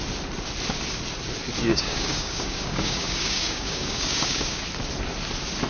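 Strong wind gusting against a fabric Lotos-style ice-fishing tent, heard from inside: a loud steady rush of wind buffeting the walls, with a few sharp knocks as the fabric is struck.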